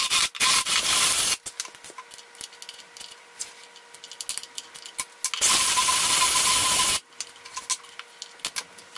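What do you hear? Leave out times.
Cordless DeWalt drill boring out the drawer lock of a 1914 National Cash Register, run in repeated bursts on and off the trigger.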